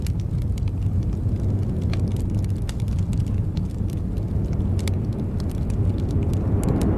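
Wood fire crackling in a fireplace: a steady low rumble of flames with sharp pops and snaps scattered throughout, and a brief louder rush of flame noise near the end.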